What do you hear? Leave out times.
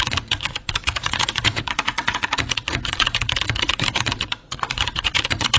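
Continuous fast typing on an Anne Pro 2 60% mechanical keyboard with Kailh Box Brown tactile switches, a dense run of key clicks.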